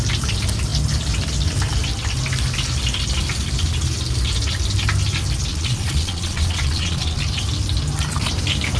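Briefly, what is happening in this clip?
Steady low background rumble with faint scattered small clicks and ticks.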